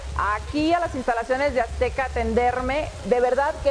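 A woman speaking, with a steady hiss under her voice.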